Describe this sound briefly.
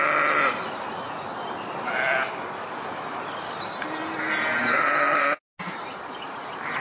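A flock of sheep bleating: many separate wavering calls, one after another and sometimes overlapping.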